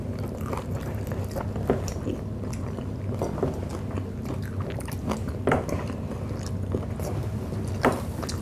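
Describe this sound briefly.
Several people chewing and biting into deep-fried chicken gizzards in crisp batter, close to the microphone: irregular crunches and chewing, with a few louder crunches scattered through.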